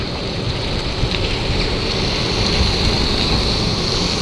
Sound effects > Vehicles
tampere bus12
bus passing by near Tampere city center